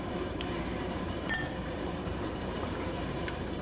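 A few light clinks against a plate, about half a second and again one and a half seconds in, as mashed plantain dough is handled, over a steady background hiss.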